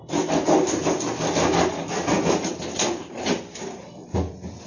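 Live catfish flopping and scraping on a concrete floor, with a sharp knock about three seconds in. It grows quieter near the end, as the fish lie still.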